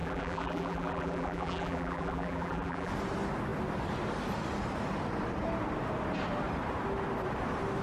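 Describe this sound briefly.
Steady rushing hum of distant road traffic.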